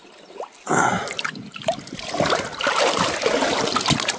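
Water splashing and sloshing in a tub as a gloved hand scrubs clay off a piece of bedrock to free the gold in it, with a few sharp clicks. It starts about a second in.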